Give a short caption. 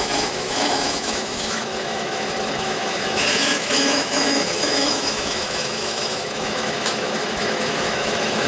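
Band saw cutting through a thick glued-up wooden panel as it is fed along a cut line. The cutting noise keeps going but swells in several louder stretches, with one sharp tick late on.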